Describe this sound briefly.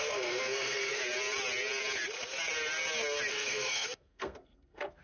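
Angle grinder with a thin cutting disc cutting through the head of a rusted lower-arm bolt that has seized in its bush sleeve, running under load with its pitch wavering.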